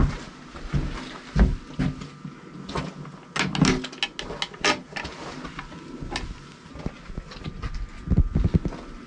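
Scattered sharp clicks and knocks of wood and metal as a wooden hiker-log box with a hinged lid is handled, opened and its record book taken out, the loudest cluster about halfway through.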